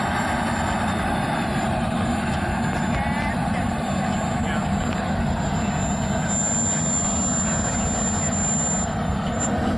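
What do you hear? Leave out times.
Radio-controlled model jet's turbine engine whining steadily at idle.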